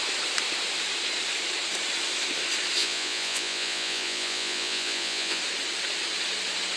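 Steady outdoor hiss of background ambience, strongest in the upper-middle range, with a few faint sharp clicks.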